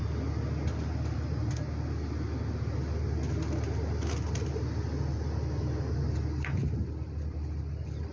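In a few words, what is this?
machine hum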